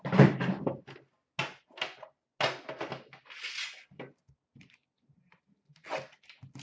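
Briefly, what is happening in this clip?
Hands unboxing a sealed hockey card box: irregular rustling, taps and thunks of cardboard and the case inside being handled, with plastic wrap crinkling as it is pulled off.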